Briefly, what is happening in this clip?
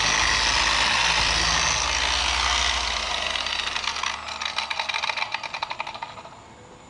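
Electric orbital polisher running steadily with a foam pad, buffing polish on a lacquered wood-veneer panel.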